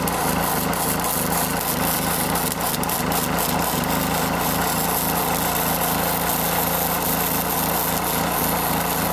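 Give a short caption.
Electric arc welding on steel brackets and tubing, a continuous crackle and sizzle, over the steady hum of a small engine running.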